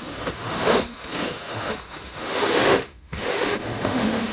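A paper towel being rubbed and scraped across the floor tray of a wire pet crate, in a series of wiping strokes.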